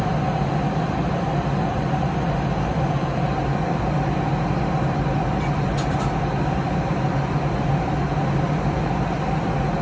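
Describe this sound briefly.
Steady cabin noise of an airliner in cruise flight: an even rushing sound over a low hum.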